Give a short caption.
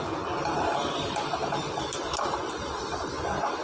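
Sharp metallic clicks and taps from a small hand tool and the parts of an automatic transmission valve body being worked on. There are a few scattered clicks.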